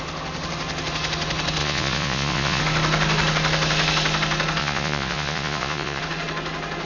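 Helicopter in flight, its rotor chopping fast over a steady engine drone; it swells to a peak about two and a half seconds in and then eases off, as in a pass-by.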